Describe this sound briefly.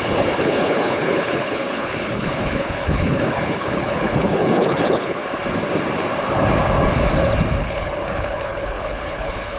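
A DB class 232 'Ludmilla' diesel locomotive running light, its 16-cylinder Kolomna diesel engine giving a steady droning hum with a held whine, slowly fading as the locomotive draws away.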